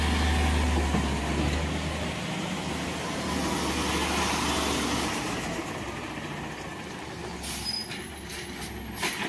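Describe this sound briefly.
Garbage truck running, its engine a steady low rumble.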